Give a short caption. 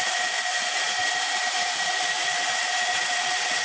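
Loud, steady whistling hiss of compressed shop air fed into the Cummins cylinder through the injector bore to hold the valves up while the springs are changed, with air escaping as it goes.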